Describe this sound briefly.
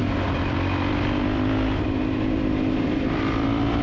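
Red supermoto-style dirt bike's engine running under way, its pitch rising and falling repeatedly with the throttle through the bends, with several short dips. A steady low rumble of wind on the microphone runs underneath.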